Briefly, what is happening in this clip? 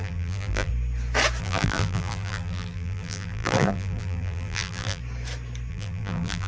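Hands handling a plastic sheet, a small plastic bag and a silicone resin mold on a work table: scattered taps, rustles and crinkles.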